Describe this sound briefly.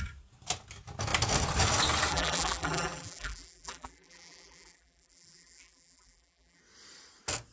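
A wooden outbuilding door being opened.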